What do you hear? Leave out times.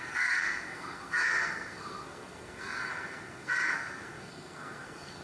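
Crows cawing over and over.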